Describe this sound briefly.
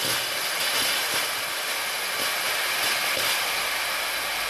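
Steam hissing from the Londinium LR's steam wand, opened to bleed off boiler pressure toward 0.5 bar.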